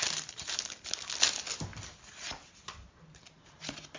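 A Match Attax trading-card packet's wrapper being torn open and crinkled by hand, a dense crackly rustle that dies down to light scattered rustles after about two and a half seconds.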